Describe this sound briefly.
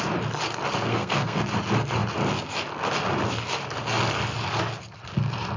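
Hands squeezing and rubbing a soap-soaked sponge in thick lather: a dense, continuous run of small wet crackles with a couple of short lulls.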